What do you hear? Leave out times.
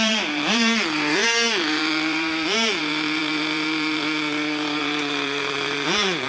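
Small Kyosho GS11X nitro engine of a 1/4-scale RC go-kart running at a steady buzzing idle, revved up and back down in repeated throttle blips.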